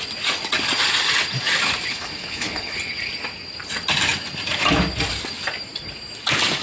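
Lumps of mangrove charcoal clinking and knocking together as they are scraped and sorted with a blade: scattered light clicks, with louder knocks about five seconds in and again a second and a half later.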